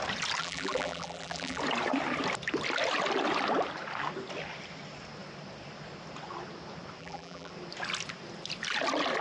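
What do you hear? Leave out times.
Canoe paddle strokes in the water: swishing and dripping from the paddle blade, in two bouts separated by a quieter pause.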